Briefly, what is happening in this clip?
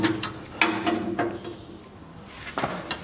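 Socket wrench on a long extension working a stuck underbody skid-plate bolt.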